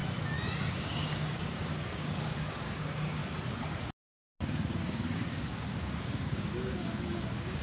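Steady outdoor background noise with a high, even buzz over a low hum; the sound cuts out completely for about half a second a little past the middle, then resumes.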